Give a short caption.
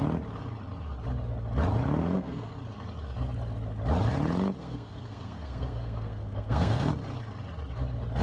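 2001 Duramax 6.6-litre V8 turbodiesel running through a straight bed-mounted exhaust stack shortly after a cold start, with diesel clatter.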